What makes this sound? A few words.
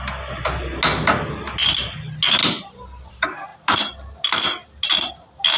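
ratchet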